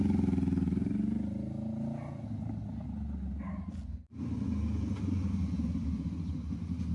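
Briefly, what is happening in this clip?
Honda Rebel 500 parallel-twin engine through custom Orion straight-pipe slip-on exhausts, idling with short, loud throttle blips.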